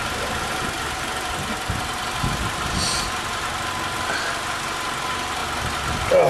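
A steady engine-like drone with a faint hum running through it, a light click about two and a half seconds in, and a brief spoken word near the end.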